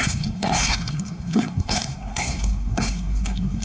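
A spoon stirring thick shrimp batter in a stainless steel bowl. It scrapes and clinks against the metal in sharp, irregular knocks about every half second.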